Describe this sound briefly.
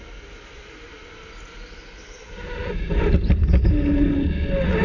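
Electric go-kart motor whining, rising in pitch as the kart accelerates.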